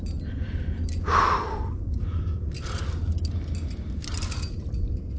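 A rock climber breathing hard in short repeated exhales while leading a strenuous route, with a louder exhale about a second in and a short falling grunt near the end, over a steady low rumble.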